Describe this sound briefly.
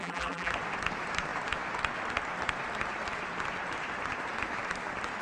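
Audience applauding, breaking out suddenly and holding steady.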